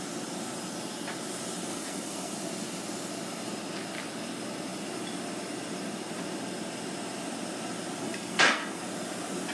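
Steady machine noise in a riveting shop, with one sharp metal knock about eight and a half seconds in, as a hot rivet in a steel tractor wheel is set up for the pneumatic rivet gun.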